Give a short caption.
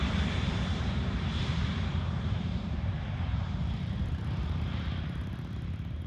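Dassault Falcon 900EX's three Honeywell TFE731 turbofan engines spooling up for takeoff with a whine that rises in pitch.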